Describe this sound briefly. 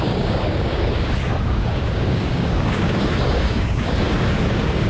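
A snowboard sliding and scraping over snow.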